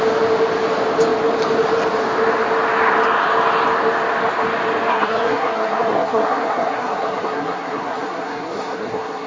Le vent passant à travers les barrières en métal du pont fait vibrer sa structure ce qui créé cet étrange son envoutant...
The wind passing by the bridge metal structure & fences make it vibrate resulting in this beautiful droning sound...
/zoom h4n intern xy mic
France, 20 July 2016